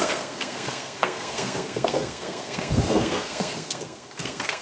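A run of irregular knocks, scrapes and rustles of wooden things and clutter being moved about, loudest about three seconds in.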